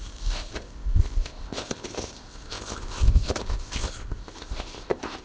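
Cardboard box and plastic packaging being handled: irregular rustling and crinkling as the contents are pulled out, loudest a little past the middle.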